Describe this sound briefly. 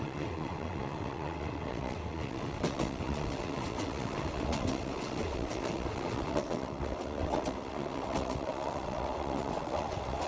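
Passenger train running, heard from an open coach window: a steady rumble of the wheels on the rails with rushing air.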